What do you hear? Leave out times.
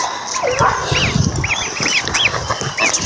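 Domestic goslings peeping: many short, high, arched chirps repeated all through.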